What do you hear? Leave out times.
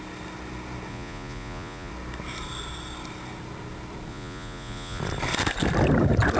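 Dive boat's engine idling with a steady low hum over sea noise.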